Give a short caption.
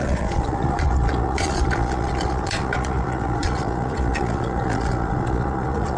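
Several stray cats eating.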